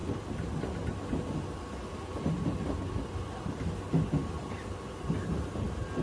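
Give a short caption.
Tobu 8000-series electric train (set 8111) running along the track, heard from inside its cab: a steady rumble of wheels on rail with scattered knocks and rattles.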